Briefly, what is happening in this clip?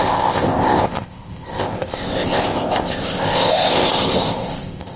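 1/10-scale RC rock crawler's electric motor and gear train whining in stop-start bursts as the throttle is worked, with grinding and scrabbling mixed in while it crawls over dirt.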